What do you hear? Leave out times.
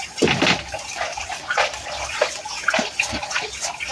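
Crabs being washed by hand in water: irregular light splashing and dripping, with small clicks.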